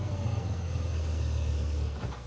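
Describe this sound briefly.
Caterpillar D6R XL crawler bulldozer's diesel engine working under load as it pushes soil. The engine note sags in pitch and recovers a few times as the blade bites in.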